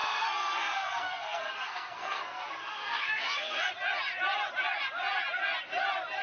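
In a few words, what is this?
crowd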